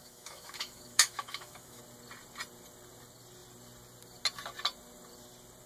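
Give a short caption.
Irregular metallic clicks, clinks and light knocks of steel cart-frame parts and small bolt hardware being handled and fitted by hand, coming in clusters.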